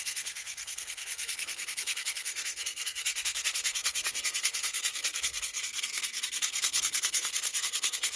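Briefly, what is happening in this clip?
Hand-sanding a carved mahogany knife handle with folded sandpaper, rubbed back and forth in quick, steady strokes.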